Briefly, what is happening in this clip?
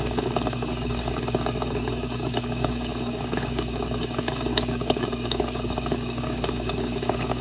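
Water rushing steadily into a dishwasher's plastic tub as it fills through a newly replaced water inlet valve, with a steady low hum underneath; the sign that the new valve is opening and admitting water.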